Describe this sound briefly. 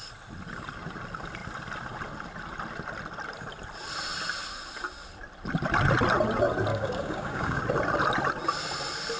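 Scuba regulator breathing heard underwater.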